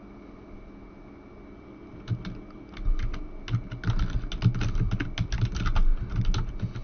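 Typing on a computer keyboard: after a quiet start, a quick run of keystrokes begins about two seconds in and stops shortly before the end.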